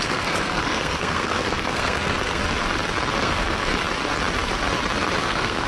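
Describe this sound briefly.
Heavy rain falling steadily on a wet paved lane and surrounding walls, an even, unbroken hiss of countless drops.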